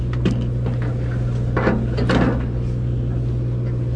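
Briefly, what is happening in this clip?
Steady low drone of a fishing party boat's engine, with a few sharp knocks.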